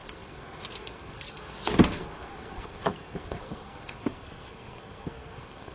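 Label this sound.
car door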